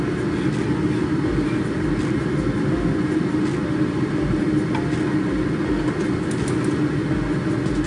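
Kitchen range hood extractor fan running steadily and loudly, a low hum with a rush of air, with a few faint light clicks near the end.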